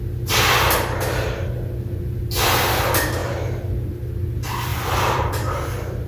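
A man breathing hard through a set of weight-lifting reps, three forceful breaths about two seconds apart, each under a second long, over a faint steady hum.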